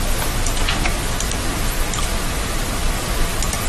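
A few faint computer mouse clicks, spaced irregularly over near silence.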